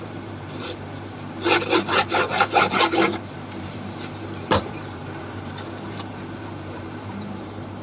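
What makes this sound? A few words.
glue bottle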